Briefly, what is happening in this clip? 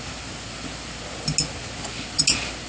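Computer mouse clicking: irregular single clicks and quick double clicks, with near silence between them.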